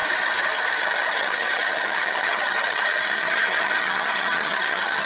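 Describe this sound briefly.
Two sharp clicks.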